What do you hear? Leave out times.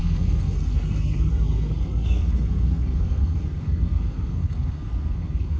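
Steady low rumble of a car's engine and tyre noise, heard from inside the cabin while driving in town.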